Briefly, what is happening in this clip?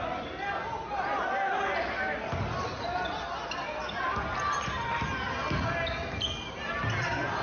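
Basketball bouncing on a hardwood gym floor during a game, with spectators talking and calling out around the microphone.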